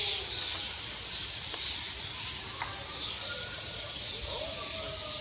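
A large flock of small birds calling overhead: a dense, steady high chatter of many birds at once, over a low background rumble.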